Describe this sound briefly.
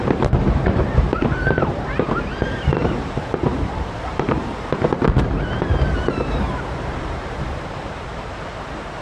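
Grand-finale starmine fireworks bursting in quick succession.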